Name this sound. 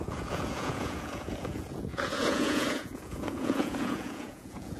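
skiing on snow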